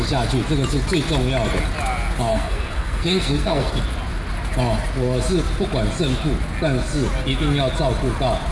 中正區 (Zhongzheng)Taipei City, Taiwan - Sounds of 'No Nuke'
中正區 (Zhongzheng), 台北市 (Taipei City), 中華民國, 15 March 2013